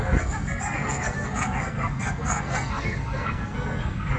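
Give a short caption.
Dogs barking repeatedly in many short, high yaps, over a steady low rumble of wind on the microphone.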